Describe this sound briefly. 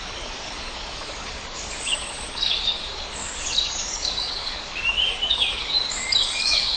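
Birds chirping and calling in several clusters of short notes over a steady hiss of outdoor ambience.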